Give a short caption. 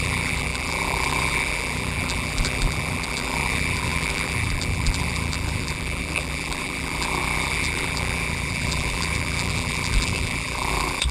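ATV engine running steadily, its low hum stepping up and down with throttle, and a few sharp knocks as the machine jolts over the trail.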